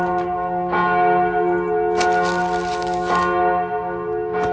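Church bell ringing, struck about every second, its tones hanging on between strokes.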